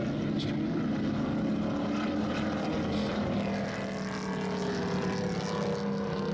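Several hobby-class pickup race trucks running hard around a paved oval, their engines at high revs. The engine notes overlap and slide slowly up and down in pitch as the trucks pass.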